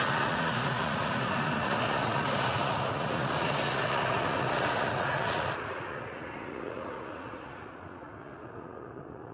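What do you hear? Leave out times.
Jet2 Boeing 737 airliner's twin jet engines running at high power as it moves along the runway.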